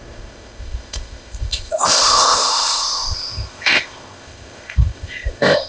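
Handling noises of an iPhone 7 display assembly on a silicone repair mat: a rustle about two seconds in that fades over a second and a half, a sharp click about four seconds in, then a soft knock and a few clicks near the end.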